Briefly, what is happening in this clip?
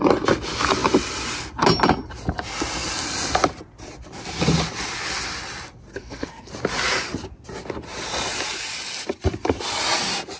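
Hands unlatching and opening an old carrying case and the metal tin of a SVEA No.100 stove kit: repeated rubbing and scraping with sharp metal clicks and clinks, in bouts with short pauses between.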